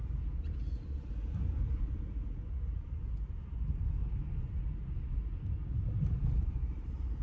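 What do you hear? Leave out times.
Steady low rumble of a car driving, heard from inside the cabin: road and engine noise.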